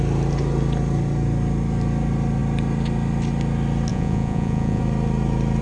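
A motor running with a steady low hum, with a few faint ticks over it.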